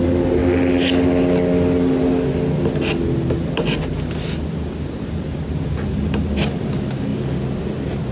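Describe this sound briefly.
Pencil writing on paper: faint scratching strokes with a few sharp ticks as the tip is set down and lifted.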